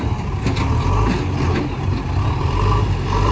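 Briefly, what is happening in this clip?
JCB 3DX backhoe loader's diesel engine working at close range, its revs rising and falling again and again as the front loader bucket is driven into a heap of soil.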